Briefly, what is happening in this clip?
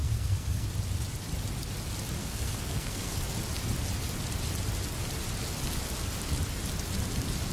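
Rain and thunder ambience: a steady hiss of rain with low rolls of thunder.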